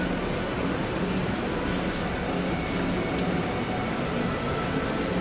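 Steady room noise: an even hiss with a low hum, no distinct events.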